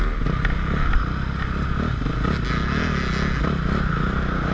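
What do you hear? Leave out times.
Yamaha YZ450F four-stroke single-cylinder motocross engine being ridden hard, its revs rising and falling again and again as the rider accelerates and backs off.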